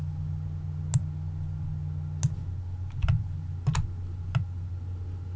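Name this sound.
computer mouse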